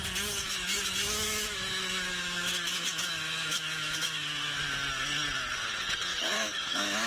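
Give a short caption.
Husqvarna TC 85 two-stroke motocross engine under way, revving up and dropping off over and over as the rider works the throttle and gears.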